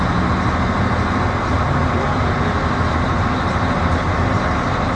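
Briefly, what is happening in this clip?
Crane engine running steadily while holding a suspended load.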